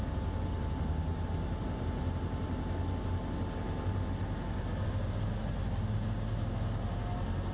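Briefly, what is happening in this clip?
NoHAB M61 diesel-electric locomotive's EMD 567 two-stroke V16 engine running under traction load, heard from inside the cab as the locomotive moves: a steady low drone with a few held tones above it that shift slowly in pitch.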